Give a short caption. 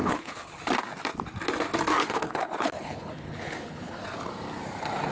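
Skateboard wheels rolling and carving on a concrete bowl, broken by sharp clacks and slaps of the board popping and landing.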